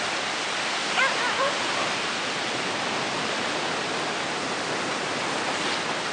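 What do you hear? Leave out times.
Small surf waves washing steadily onto a sandy beach.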